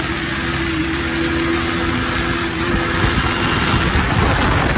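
KTM 250 Duke motorcycle engine running steadily, then a louder rush of wind and road noise building over the last two seconds as the bike gathers speed.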